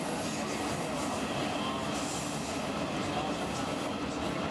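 Roslagsbanan X10p electric train running at speed, heard from inside the passenger car: a steady rumble of wheels on the rails. A thin high wheel squeal sounds at the start and again about two seconds in.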